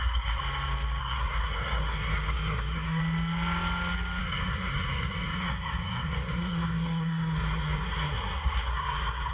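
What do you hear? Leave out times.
An open-cockpit track car's engine at speed, its note rising and falling repeatedly as it accelerates and eases off, with heavy wind rush over the open cockpit.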